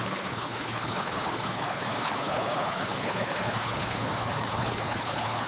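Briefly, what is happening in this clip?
A steady motor hum runs under the scene.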